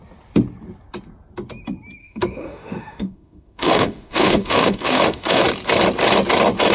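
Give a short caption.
Metal clicking and scraping from a multi-tool's pliers working a nut on a bolt.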